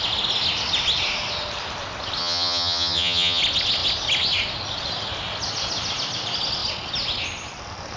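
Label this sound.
wildlife chirping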